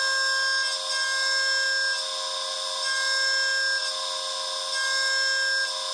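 CNC milling machine cutting a spiral pocket with an end mill under flood coolant: a steady whine of several held tones over a hiss, with one higher tone dropping in and out about every second.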